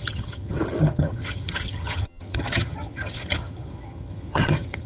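Gloved hands squishing and turning raw, seasoned chicken pieces in a glass dish, with soft wet squelches and glove rustles. Near the end, two sharp knocks in quick succession, the loudest sounds.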